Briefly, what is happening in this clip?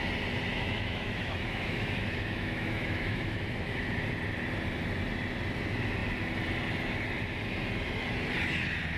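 Steady drone of a single-engine light aircraft's piston engine and propeller in flight, heard inside the cabin.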